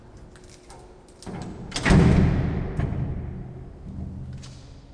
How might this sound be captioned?
Big Metallic door
Recorded this sound with a Zoom H4n pro on Silo-auto in Oporto, Portugal.
closing, door, doors, metallic-door, open, outdoor, shut, slam